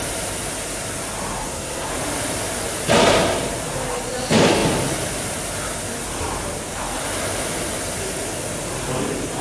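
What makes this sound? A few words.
rowing machine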